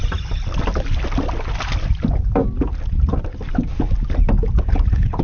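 Spinning reel being cranked and line handled as a hooked crappie is reeled in and swung into the boat, with many small clicks and scrapes. Water laps at the boat hull and wind rumbles on the microphone throughout.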